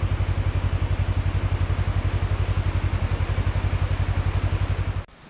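Vehicle engine running steadily while driving, with a loud, even low pulsing. It cuts off suddenly about five seconds in, leaving a much quieter, even outdoor hiss.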